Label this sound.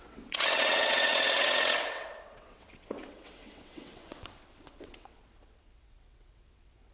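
paint sprayer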